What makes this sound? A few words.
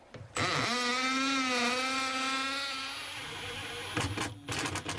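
cordless drill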